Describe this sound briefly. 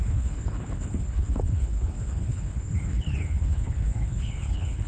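Outdoor evening ambience: a steady low background rumble, with small birds giving short chirps in a few brief runs and an occasional faint knock.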